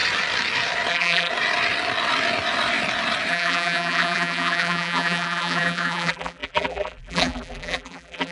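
Ice auger drilling a hole through lake ice: a steady grinding hiss with a faint whine that stops abruptly about five and a half seconds in, followed by a few scattered knocks.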